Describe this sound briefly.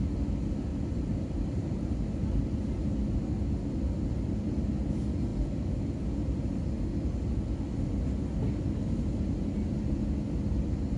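Airbus A320 engine and airflow noise heard inside the cabin, a steady low rumble with a constant hum, as the airliner descends toward landing.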